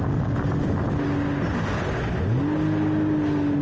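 Jet ski engine running under way, with wind and water spray rushing past. About halfway through, the engine note drops briefly as the throttle eases, then rises again and holds steady as the throttle is opened.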